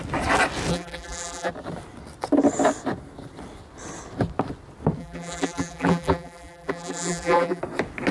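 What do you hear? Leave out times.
Plastic interior trim panel in the rear cargo area of a 2023 Honda Passport being pulled and worked loose by hand: irregular knocks, clicks and rattles as the panel flexes against its mounting clips.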